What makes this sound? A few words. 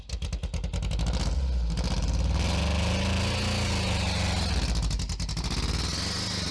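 car engine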